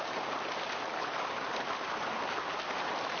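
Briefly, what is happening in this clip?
Studio audience applauding, a dense even clatter of clapping.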